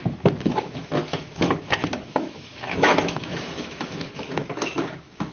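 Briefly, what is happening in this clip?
Irregular plastic knocks, clicks and rattles as the plastic top cover of a twin-tub washing machine is unscrewed and lifted off.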